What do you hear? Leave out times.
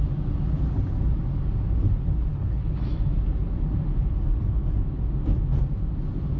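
Steady low rumble of a car being driven, road and engine noise heard inside the car's cabin.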